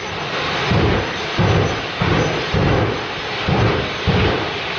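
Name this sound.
race car engine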